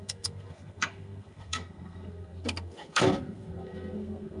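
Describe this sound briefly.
Irregular metal clicks and clinks of a 10 mm socket wrench and bolts on the timer-spring cover of an L300 diesel injection pump as the bolts are loosened.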